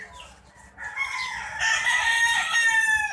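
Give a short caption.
Roosters crowing.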